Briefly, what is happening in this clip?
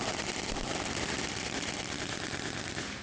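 Sustained automatic gunfire from blank-firing weapons.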